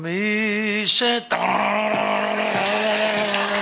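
A man singing a short ornamented Middle Eastern–style phrase, his voice wavering quickly up and down, then holding one long steady note. A wash of audience applause and cheering rises under the held note.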